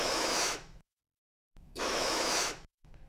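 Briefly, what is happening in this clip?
Person blowing up a balloon: six loud breaths, in and out, each cut off sharply into dead silence.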